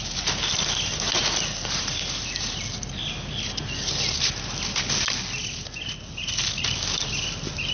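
Dry sand-cement dust and small pebbles being rubbed and sifted by hand through a spiral wire grille: a gritty rustling hiss of falling dust, with a couple of sharp clicks of grit against the wire.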